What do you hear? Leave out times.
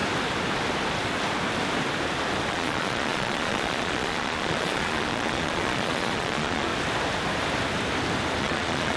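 Whitewater river rapids rushing steadily, a dense, unbroken hiss of churning water.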